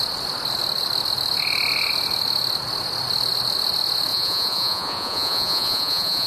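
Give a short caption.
Frog chorus: a steady high-pitched trill throughout.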